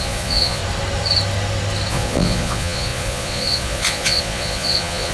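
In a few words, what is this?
cricket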